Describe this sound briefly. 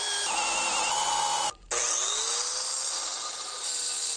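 Angle grinder cutting through metal, with a steady whine that wavers in pitch.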